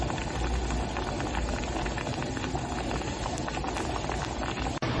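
Lentil soup boiling in a pot on a gas stove, with many small bubbles popping. About five seconds in, the sound cuts to a steady low hum.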